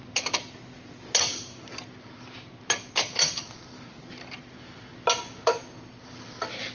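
Steel chuck key clinking and clanking in the jaw sockets of a large four-jaw lathe chuck as the jaws are snugged up lightly by hand on the workpiece. A handful of separate sharp metallic clinks, the loudest about a second in, over a faint low steady hum.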